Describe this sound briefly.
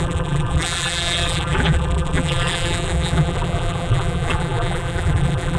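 JCB backhoe loader's diesel engine running steadily while the machine digs soil, with scattered short clanks and knocks through the digging.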